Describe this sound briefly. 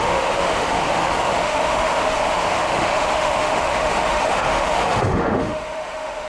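Sawmill band saw machinery running steadily with a whirring hum.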